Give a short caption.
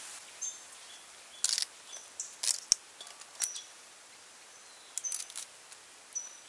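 Hands packing lemongrass stalks and lime leaves into a metal pot around a raw whole chicken: scattered clicks, knocks and rustles against the metal.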